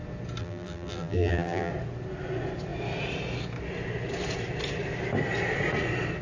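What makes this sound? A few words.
soldering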